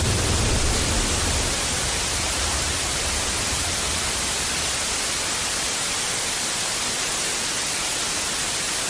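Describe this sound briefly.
Loud, steady television static hiss from a lost broadcast signal.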